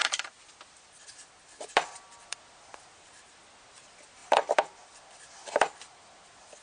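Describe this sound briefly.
Hand screwdriver driving a small screw into the top of a Game Junior camp stove's metal fuel tank: rapid light clicks and scraping, with a few sharper knocks of metal on metal.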